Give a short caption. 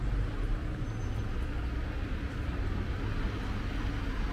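Town-centre street traffic: a steady low rumble of vehicles, including a bus moving through the junction, with passers-by talking.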